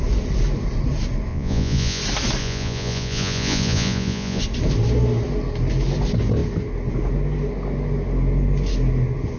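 Renault Kaptur crawling through a deep muddy puddle, heard from inside the cabin: a low, steady engine and road rumble with water washing under the car. A couple of sharp knocks come about six seconds in as it rocks over the rough bottom.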